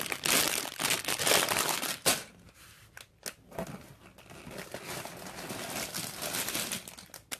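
Clear plastic Lego parts bags crinkling as they are handled and moved. The crinkling is loudest for the first two seconds or so, then goes on more softly.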